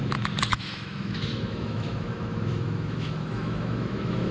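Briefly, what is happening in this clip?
An engine running steadily nearby, a continuous low drone.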